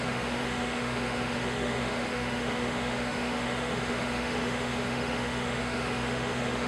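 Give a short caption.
Case backhoe's diesel engine running at a steady, unchanging speed while it works its hydraulic boom to lift a fallen traffic-signal pole.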